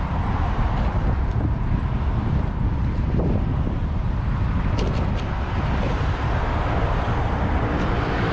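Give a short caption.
Street traffic and road noise picked up by a bicycle-mounted GoPro Hero8 while riding: a steady rumble of wind on the microphone, passing cars, and scattered light clicks.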